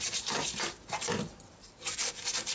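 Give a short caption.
A stiff brush scrubbing solvent-softened underseal off a car's steel floor pan in repeated back-and-forth strokes, with a few short pauses.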